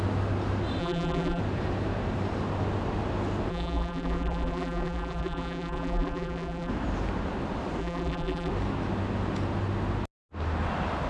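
City street traffic noise: a steady wash of passing vehicles over a low engine drone, with a few faint short high chirps. The sound drops out for a split second near the end.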